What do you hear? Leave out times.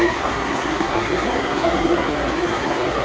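An electric fan running steadily, a constant motor hum over an even rush of air, with two faint clicks.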